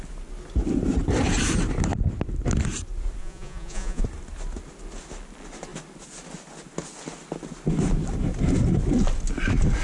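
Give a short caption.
Irregular footsteps on loose rock and scree, stones crunching and knocking underfoot close to the camera.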